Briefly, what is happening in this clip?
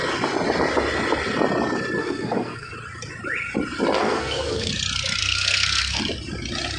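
Steady hiss of tyres on a wet road from a moving vehicle.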